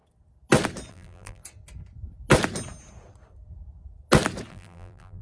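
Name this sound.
pistol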